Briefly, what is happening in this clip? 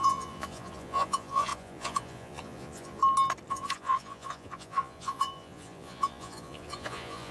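A large dog eating from a metal dish: many small clicks and knocks of chewing and of its muzzle against the dish, with a bell clinking irregularly throughout.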